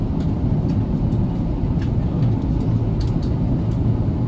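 Cabin noise of an Airbus A380 in flight, heard from a window seat over the wing: a steady, loud low rumble of engines and airflow.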